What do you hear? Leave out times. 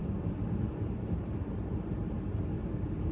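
Steady low rumble of a running car, heard from inside its cabin.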